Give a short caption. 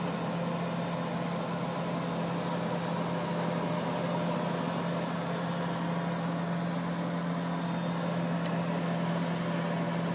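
The Rotax 914 turbocharged four-cylinder engine and propeller of an HK36 TTC Super Dimona motor glider running steadily in flight, heard from inside the cockpit as an even drone with a strong low hum.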